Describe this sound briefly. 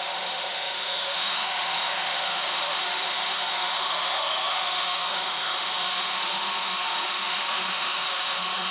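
Multirotor drone hovering, its propellers giving a steady, many-toned buzzing whine whose pitch wavers and dips as it manoeuvres.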